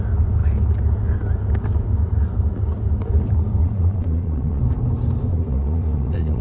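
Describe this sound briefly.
Steady low road and engine noise inside a moving pickup truck's cabin, with faint scattered ticks.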